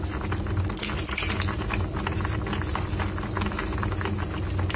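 Oats and peas porridge simmering in a steel pot on a gas burner, with many small irregular pops and crackles from bursting bubbles and a louder cluster of crackling about a second in.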